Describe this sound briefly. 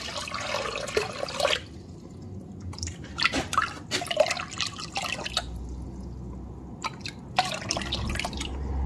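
Water tipped off a plastic gold pan into a rubber tub, splashing and dripping in three short spells, to leave the heavy mercury behind in the pan.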